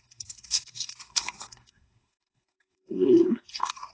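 Light crinkling and crackling of a clear plastic storage sleeve as red rubber cling stamps are handled and peeled from it, a scatter of small crackles in the first second and a half. A brief spoken word comes near the end.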